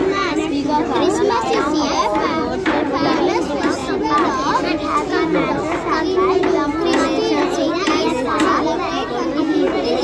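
Many children's voices talking and calling over one another, a steady busy babble of a crowd of children.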